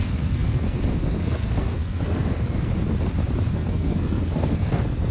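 Heavy wind noise on the microphone with the rush of water from a boat under way on open sea, a steady low noise.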